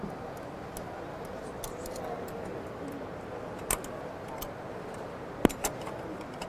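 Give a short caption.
Sharp metallic clicks and taps as the peel and pinch rollers and their captured fasteners are worked out of a Zebra ZE500 print engine's print mechanism.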